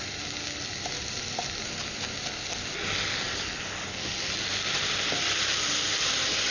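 Chopped onions and celery frying in oil in an enamelled cast-iron pot, sizzling steadily as a wooden spoon stirs them; the sizzle grows louder about three seconds in. The vegetables are being coloured to start their caramelisation.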